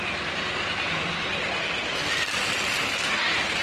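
Steady workshop background noise, with a few sharp knocks starting near the end.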